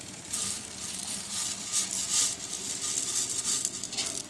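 Split chickpeas (chana dal) poured from a metal dish into a plastic bag on a weighing scale: a dense, irregular patter of dry grains with crinkling plastic, starting about half a second in.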